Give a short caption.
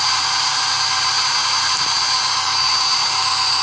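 Toy electric train running on plastic track.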